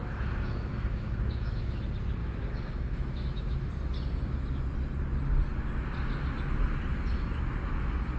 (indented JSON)
{
  "title": "美農村, Beinan Township - Birdsong",
  "date": "2014-09-07 07:17:00",
  "description": "In the morning, Birdsong, Traffic Sound",
  "latitude": "22.84",
  "longitude": "121.09",
  "altitude": "189",
  "timezone": "Asia/Taipei"
}